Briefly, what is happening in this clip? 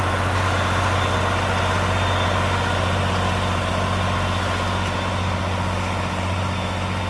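Farm tractor's diesel engine running steadily under load while pulling a disc harrow through tilled soil, growing fainter as the tractor moves away.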